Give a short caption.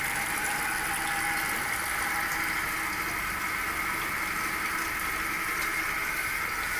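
Yamaha F100 four-stroke outboard, a four-cylinder engine, idling steadily at an even, unchanging speed.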